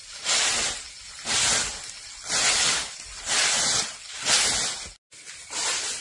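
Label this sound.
broom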